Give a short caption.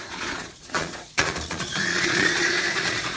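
Tamiya Mini 4WD cars running on a plastic race track.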